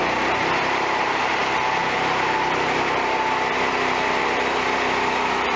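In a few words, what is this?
sawmill engine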